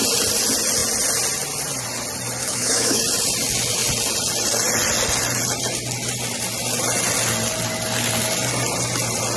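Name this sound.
vacuum cleaner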